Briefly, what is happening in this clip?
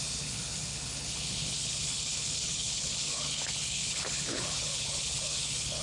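Outdoor insect chorus.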